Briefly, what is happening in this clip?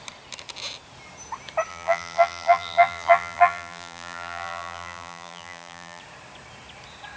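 A wild turkey yelping.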